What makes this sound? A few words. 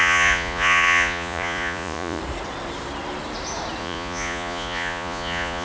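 crow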